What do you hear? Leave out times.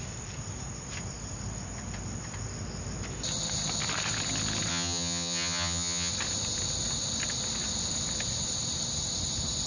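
Steady, even chorus of insects trilling high.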